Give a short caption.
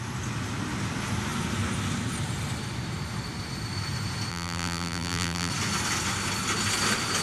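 Freight train of container wagons rolling past at close range: a steady rumble and rattle of wheels on rail.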